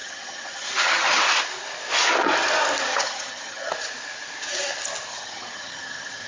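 Soft rustling swishes, then a few light metallic clinks and jingles from a cat's leash clip and collar as the cat moves.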